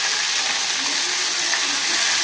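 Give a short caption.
Chopped bitter gourd sizzling as it fries in an aluminium kadai, with a metal spoon stirring it and now and then clicking against the pan.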